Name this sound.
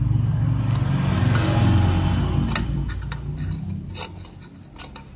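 overlock machine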